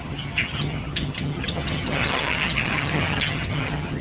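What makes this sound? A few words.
bird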